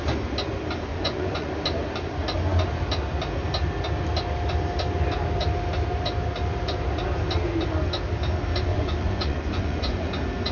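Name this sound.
ticking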